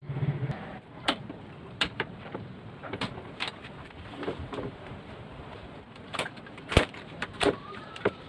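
Quick-release bar clamps being loosened and lifted off a glued wooden chair frame, with rubber straps pulled away: scattered sharp clicks and knocks of the clamps and wood being handled, the loudest about six and a half seconds in.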